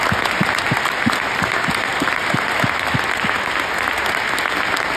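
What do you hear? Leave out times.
Theatre audience applauding steadily, a dense wash of clapping with individual sharp claps close by standing out.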